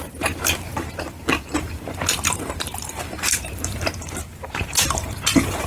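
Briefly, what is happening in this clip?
Close-miked chewing and biting of grilled pork intestine (tumbong) off bamboo skewers: irregular wet mouth smacks and clicks.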